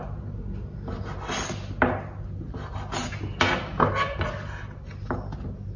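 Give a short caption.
Chef's knife cutting the crusts off slices of white bread on a wooden cutting board: repeated short cutting and scraping strokes, quiet.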